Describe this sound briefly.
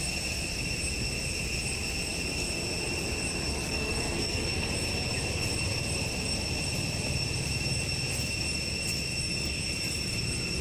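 Steady high-pitched insect chorus, one unbroken shrill tone with fainter higher overtones, over a low steady rumble.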